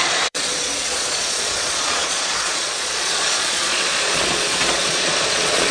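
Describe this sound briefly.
Model railway trains running on the track close by, a steady whirr and rattle of motors and wheels on rail, first a freight train of hopper wagons.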